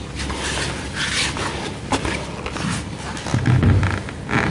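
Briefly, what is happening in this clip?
Handling noise of a Dell Latitude E5570 laptop: rustling and light clicks and taps against its casing.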